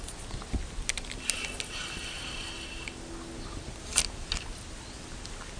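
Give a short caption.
Spinning rod and reel being handled for a cast: small clicks.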